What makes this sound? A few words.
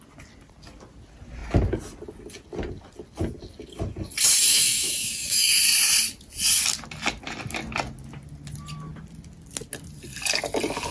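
cola pouring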